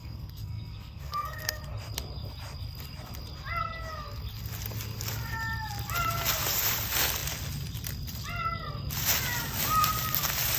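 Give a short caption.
Caracal–serval hybrid cat giving short meows, about seven spread out, each dipping slightly in pitch.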